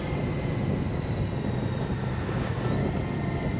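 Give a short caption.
Wind and road noise from riding a Honda Gold Wing at a steady cruise, over its flat-six engine running.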